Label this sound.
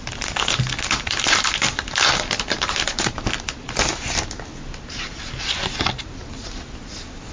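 plastic packaging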